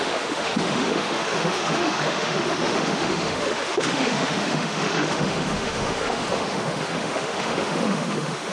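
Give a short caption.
River water rushing and splashing over a shallow, rocky riffle around a drifting inflatable boat, with a few sharp knocks.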